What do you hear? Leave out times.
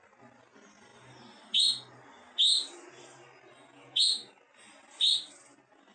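Red-whiskered bulbul calling.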